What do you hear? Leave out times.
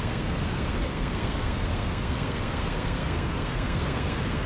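Steady rush of fast-flowing river water.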